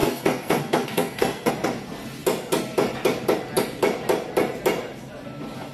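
Rapid, regular knocking, about four or five strikes a second, with a brief break about two seconds in; the knocking stops about four and a half seconds in.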